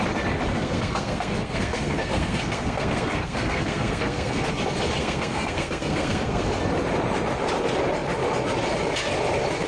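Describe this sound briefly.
Moving passenger train: steady rumbling and rattling, with wheels clattering over the rail joints.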